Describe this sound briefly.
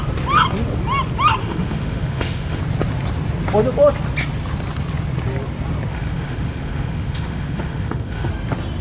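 Baby macaque crying.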